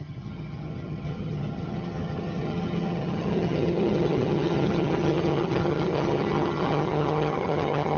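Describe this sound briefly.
A rail vehicle passing by.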